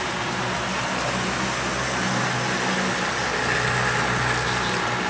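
Model diesel locomotives running past close by: a steady engine drone with rolling noise from the train, swelling slightly as the locomotives go by.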